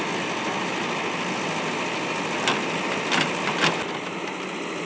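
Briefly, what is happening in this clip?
Backhoe loader's diesel engine running steadily as its rear bucket pushes earth.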